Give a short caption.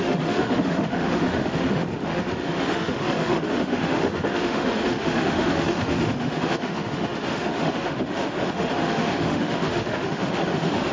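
Narrow-gauge train on the Isle of Man Steam Railway running along the line: a steady rumble with wheels clicking over the rail joints.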